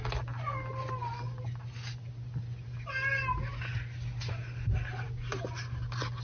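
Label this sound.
cat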